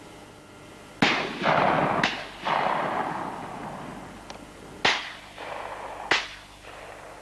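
Shotgun shots: four sharp reports in two pairs, the shots in each pair about a second apart, each report trailing off in a rolling echo.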